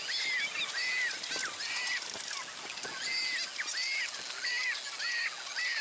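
Waterfowl calling: short repeated honks, about two a second, with a brief pause midway.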